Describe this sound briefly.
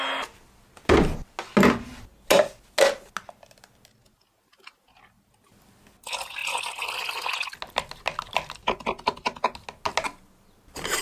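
Clatter and sharp knocks of equipment being handled.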